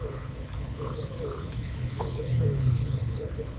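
Animal calls in the background: short chirps repeating about three to four times a second over a low steady hum.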